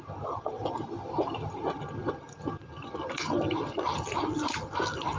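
Close-miked chewing and wet mouth sounds of a person eating boiled chicken with rice, with soft squishing of fingers mixing rice on a steel plate and a couple of sharper clicks.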